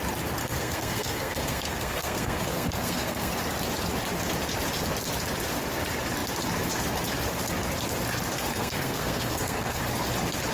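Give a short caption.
Steady rain falling, with many sharp taps of drops landing close by.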